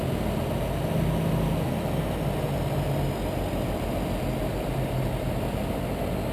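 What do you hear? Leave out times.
Heavy diesel truck engine idling steadily, a constant low hum.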